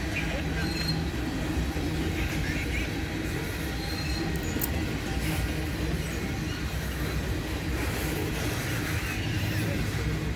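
Freight cars of a long, slow-moving freight train rolling past: a steady low rumble of steel wheels on jointed rail and car bodies, with no let-up.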